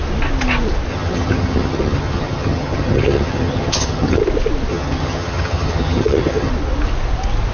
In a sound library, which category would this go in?
Soundscapes > Urban